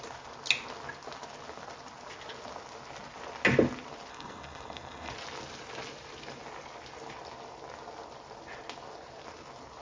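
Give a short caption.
Tomato-and-potato sauce with eggs simmering in a tagine over a gas burner.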